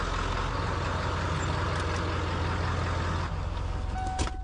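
1996 Ford F350's 7.3 Powerstroke V8 turbo-diesel running steadily just after a cold start that only caught on ether, which the owner finds weird. About four seconds in a truck door thuds shut with a short steady beep, and the engine then sounds muffled from inside the cab.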